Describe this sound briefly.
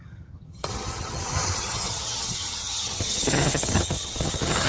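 Compressed nitrogen hissing out of a blow nozzle on a hose.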